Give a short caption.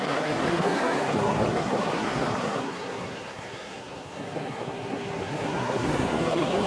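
Rough storm surf breaking and washing ashore in cyclone winds, with strong wind buffeting the microphone.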